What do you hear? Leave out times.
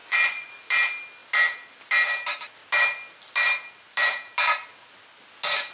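Hand hammer striking red-hot steel flat bar on an anvil, drawing out the rein of a pair of blacksmith's tongs.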